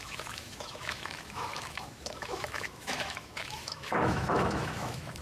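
A hand squishing and kneading raw mutton pieces in a wet marinade of spice paste and yogurt in a stainless steel bowl: irregular wet squelches, loudest a little after three and a half seconds in.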